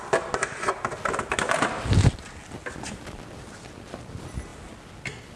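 A pan being set down under a table: a run of small knocks and clicks, with a dull thump a little over one and a half seconds in, then quieter handling.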